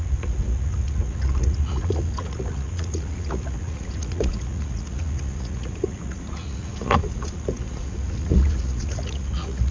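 Water sloshing against a fishing kayak's plastic hull, with scattered light knocks and clicks and a steady low hum underneath; the sharpest knocks come about six and a half and eight and a half seconds in.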